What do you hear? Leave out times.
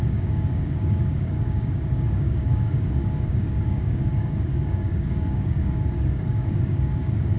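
Steady cabin noise of a Boeing 787-8 climbing out just after takeoff: a loud, deep rumble of its engines and airflow at climb power. Two faint steady hums sit above it, one of them pulsing.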